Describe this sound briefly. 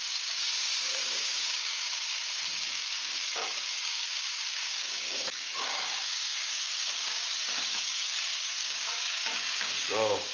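Cubed beef frying in melted butter in a stainless steel pan: a steady sizzle.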